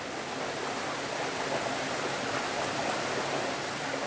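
Brook water rushing steadily through a water-driven marble ball mill.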